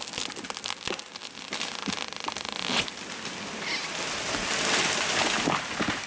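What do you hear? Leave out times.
A felled tree going over: the wood cracks and snaps as it tips off the stump.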